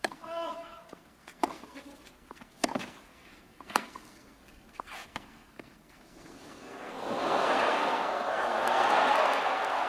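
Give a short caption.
Clay-court tennis rally.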